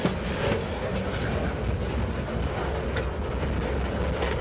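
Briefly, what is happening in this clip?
Freight cars rolling steadily past, their wheels clacking over rail joints.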